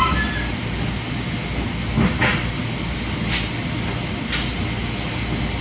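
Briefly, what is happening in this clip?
Long Island Rail Road commuter train running, heard from inside a car.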